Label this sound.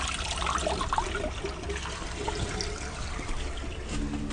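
water splashing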